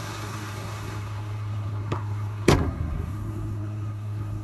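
Honda H22 inline-four engine idling steadily. About two and a half seconds in, the hood is slammed shut with one loud bang, just after a lighter click.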